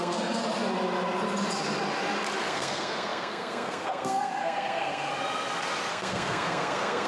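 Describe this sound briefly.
Ice hockey play on a rink: repeated sharp knocks of sticks, puck and boards at irregular intervals over the scrape and hiss of skates, with players' and spectators' shouts now and then.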